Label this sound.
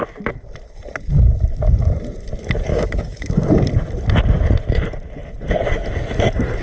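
water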